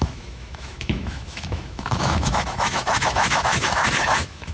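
Fingers scratching and rubbing at a painted spike mark on a stage floor, a quick run of rough scraping strokes lasting about two seconds, after a couple of light taps.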